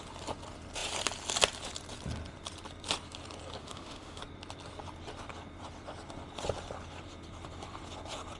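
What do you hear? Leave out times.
Plastic bag crinkling and rustling in the hands, with a few sharp clicks and light knocks as a plastic remote controller is handled and set into a hard carry case.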